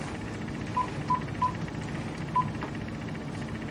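Mobile phone keypad beeping as its keys are pressed: four short beeps, three in quick succession about a second in and a fourth a second later.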